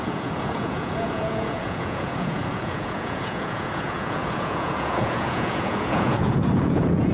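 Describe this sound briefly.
Street noise from road vehicles and engines, with indistinct voices.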